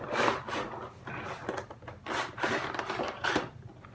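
A boxed toy diecast car's packaging being worked open by hand: irregular rustling, scraping and tearing noises.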